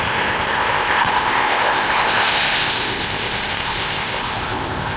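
Fountain water splashing in a steady rushing hiss, a little louder in the middle, with one sharp click a little over a second in.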